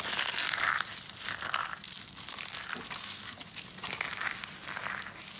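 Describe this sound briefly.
Dry vintage soap being crushed: a dense, continuous stream of small cracks and crumbling with no pauses.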